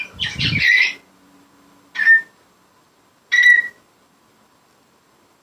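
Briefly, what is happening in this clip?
African grey parrot calling in three bursts.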